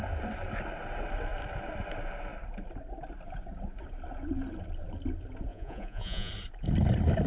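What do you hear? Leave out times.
Scuba diver breathing through a regulator underwater: short hissing inhalations alternate with longer low, gurgling rumbles of exhaled bubbles, repeating several times.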